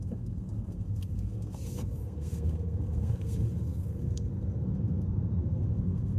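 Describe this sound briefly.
A car driving, heard from inside the cabin: a steady low rumble of engine and road noise.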